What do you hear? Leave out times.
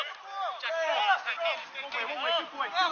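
Shouting and calling from footballers on the pitch, several indistinct voices overlapping.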